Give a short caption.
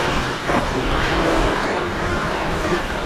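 Motorcycle engine running under way, its pitch rising and falling as the revs change, over a steady rush of wind and road noise on the helmet microphone.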